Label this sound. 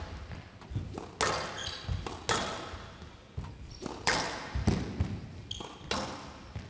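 squash ball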